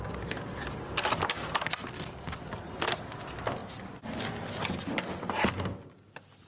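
Hotel room door being handled: a door hanger rustling on the metal lever handle, with several sharp clicks and knocks of the handle, latch and door, the loudest about five seconds in.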